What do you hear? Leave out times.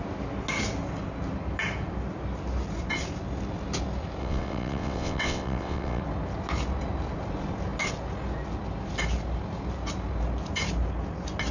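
Metal spoon clinking and scraping against a stainless steel bowl while mixing minced meat.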